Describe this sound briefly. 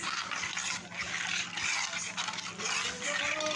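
A metal spoon stirring and scraping a thick milky mixture in a steel pot in quick repeated strokes against the pot, over a steady low hum.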